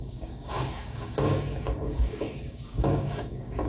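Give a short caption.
Wire whisk beating thick butterscotch brownie batter in a bowl: soft scraping and churning.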